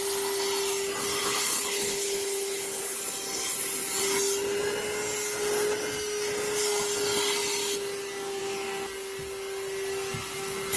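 VacLife VL726 cordless handheld vacuum cleaner running, a steady motor whine under a suction hiss that rises and falls as the crevice nozzle is moved along the baseboard and wood floor.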